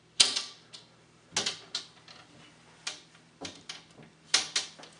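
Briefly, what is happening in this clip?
Wooden cabinet doors being handled and opened: about ten irregular sharp clicks and knocks.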